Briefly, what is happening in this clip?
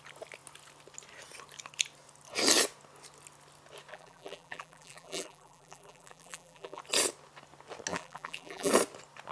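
Close-miked eating of saucy noodles with squid.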